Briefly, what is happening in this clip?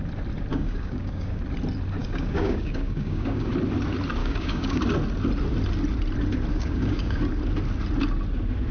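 A pontoon boat's aluminium pontoons breaking through a sheet of thin lake ice: a dense run of crackling, crunching and scraping as ice plates crack and slide along the hull. A steady low rumble runs beneath it.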